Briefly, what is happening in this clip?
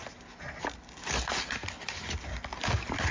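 Plastic blister of a Hot Wheels card being torn open and peeled off its cardboard backing.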